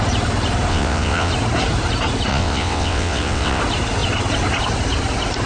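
Outdoor ambience: a steady low rumble, like wind on the microphone, with many faint short high chirps scattered through it.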